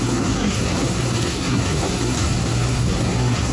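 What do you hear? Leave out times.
Canned tuna and chopped onions sizzling steadily in a nonstick frying pan while being stirred with a wooden spoon.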